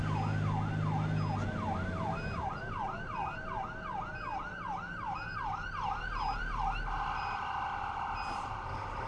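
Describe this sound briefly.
Fire truck siren on a fast yelp, heard from inside the cab.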